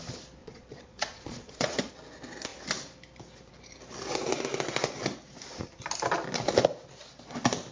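Small cardboard shipping box being pried open by hand: irregular scraping, rustling and tearing of cardboard, with sharp clicks and taps, busiest in two stretches about halfway through.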